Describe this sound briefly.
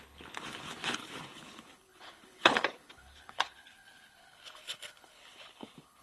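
Potting soil being scooped by hand from a woven plastic sack into a plastic flower pot: gritty rustling of soil and sack, with three sharp knocks.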